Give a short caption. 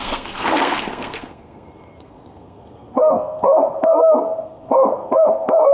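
Barred owl hoot given by a hunter as a locator call to make a turkey gobble.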